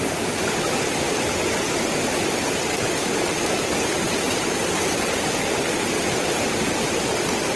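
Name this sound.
stream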